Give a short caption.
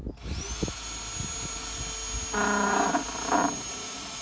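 Cordless power drill driving a screw into the corner of a wooden board frame.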